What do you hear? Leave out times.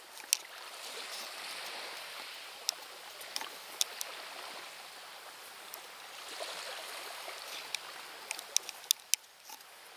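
Small waves washing onto a pebble shore, the wash swelling and ebbing, with scattered sharp clicks throughout.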